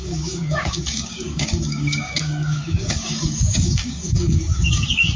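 Hand hoe chopping into and dragging loose soil: irregular sharp strikes about once a second, the loudest about half a second in and near the end, over a low steady hum.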